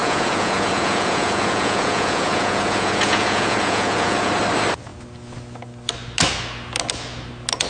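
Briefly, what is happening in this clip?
Scattered sharp clicks and taps of hand tools working metal parts.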